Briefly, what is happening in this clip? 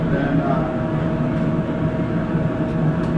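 Steady kitchen background noise with a constant faint tone, over a skillet of wine reduction on a gas burner.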